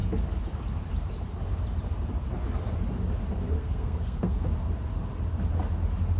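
Cricket chirping steadily, about two to three short chirps a second, with a brief pause about halfway, over a low rumble.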